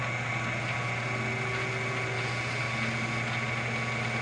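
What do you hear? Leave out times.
ShopTask lathe-mill combo's spindle running steadily with the chuck turning a steel bar: a constant low hum with a steady high whine over it.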